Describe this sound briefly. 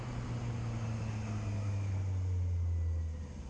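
Yamaha Fazer motorcycle engine slowing under engine braking, its note falling steadily in pitch while the wind rush over the bike dies down.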